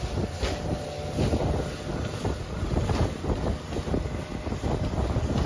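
Motorboat running at speed over choppy water, with wind buffeting the microphone.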